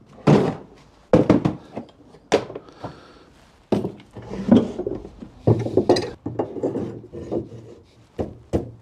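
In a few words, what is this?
wood, jigsaw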